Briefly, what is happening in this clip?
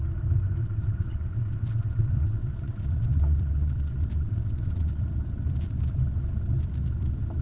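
Piston engine and propeller of a Robin DR400 light aircraft running at low power while taxiing: a steady low drone inside the cockpit.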